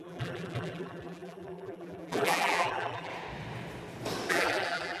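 Squash rally: the ball struck by rackets and smacking off the court walls, each hit sharp and echoing. The loudest hit comes about two seconds in, with more hits every second or two.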